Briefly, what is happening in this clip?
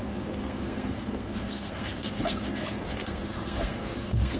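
A spoon stirring a gritty dry rub of brown sugar and spices around a stainless steel mixing bowl.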